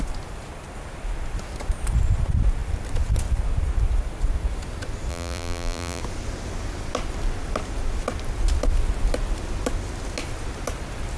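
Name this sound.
wood chopping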